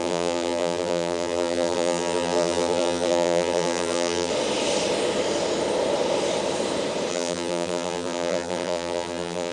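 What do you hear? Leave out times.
Jet airliner's engines running steadily as it taxis slowly.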